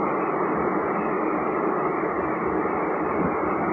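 Steady, even background noise, a low hiss-like rumble with no distinct events.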